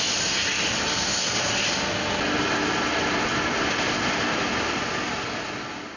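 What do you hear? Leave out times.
Shoemaking machines running with a steady hum, with a stretch of rapid clicking and clatter from the lasting machinery.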